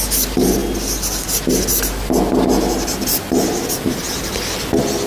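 Dry-erase marker writing on a whiteboard: a run of short, irregular strokes with a few sharp taps of the tip on the board.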